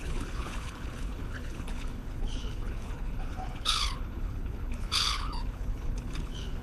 Haldenstrasse, Luzern, Schweiz - Seepromenade Vierwaldstättersee Luzern
Sunday Morning, Vierwaldstättersee Promenade